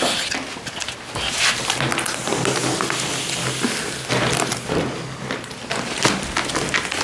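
Ferrets scrambling in and around a crinkly ribbed plastic tube on carpet: irregular rustling and crackling of the plastic with scattered sharp clicks and scrabbling.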